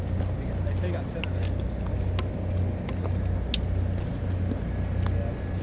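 A steady low engine hum that throbs slightly, with a few light clicks of equipment being handled and one sharp click a little after halfway.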